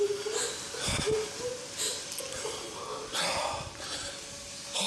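A person breathing heavily with a wheeze, with short bursts of rustling noise and a faint steady tone underneath.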